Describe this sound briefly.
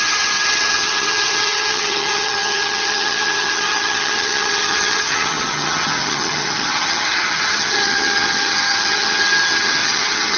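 CNC router spindle milling Dibond aluminium composite sheet, a steady high whine with dust extraction running.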